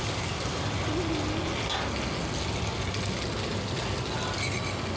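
Bột chiên (rice-flour cake with egg) frying in a pan, a steady sizzle with a single sharp clack about two seconds in.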